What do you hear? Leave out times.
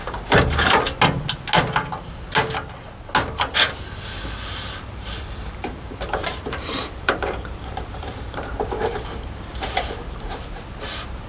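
Computer parts being handled and fitted inside an open PC case.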